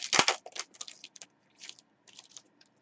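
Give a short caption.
A Select Footy Stars trading-card pack wrapper being torn open and crinkled by hand.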